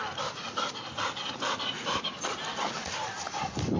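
Pit bull panting hard in quick, short breaths, about four a second. It is out of breath and tired from chasing a ball.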